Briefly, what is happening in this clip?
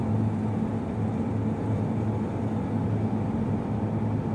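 A steady mechanical drone with an even low hum, unchanging throughout.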